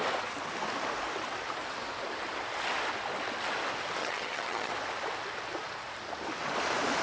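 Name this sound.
waves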